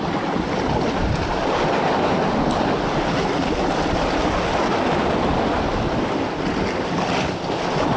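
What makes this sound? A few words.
sea waves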